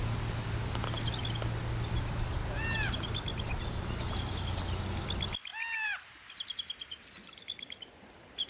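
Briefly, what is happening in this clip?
Birds calling.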